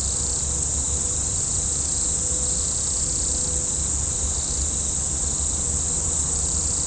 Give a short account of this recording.
Dans la première épingle de la route du col du Chat à Bourdeau, insectes dans le talus et les arbres au crépuscule, avion, quelques véhicules. Enregistreur Tascam DAP1 DAT, extrait d'un CDR gravé en 2006.